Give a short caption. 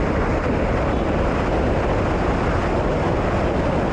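Steady road noise of a car driving on a city street: tyre and engine rumble with passing traffic.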